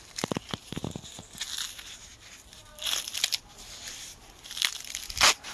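Green husk leaves being torn and peeled by hand from a freshly picked ear of sweetcorn: crisp tearing and rustling, with several sharp snaps early on and one loud snap near the end.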